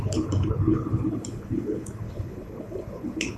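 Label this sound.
carabiner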